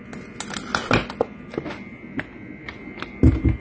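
Light handling noises: scattered small clicks and crinkles, with a sharper click about a second in and a soft low thud near the end.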